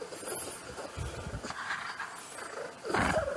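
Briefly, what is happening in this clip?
Shih Tzu growling in play while it bites at a plush toy.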